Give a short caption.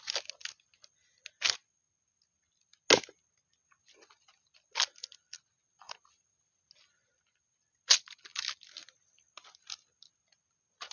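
Dry leaves and twigs crackling and snapping as hands rummage through mangrove leaf litter and mud in search of mangrove clams.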